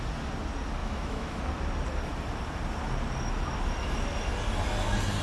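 City street ambience: a steady low rumble of road traffic that grows a little louder near the end.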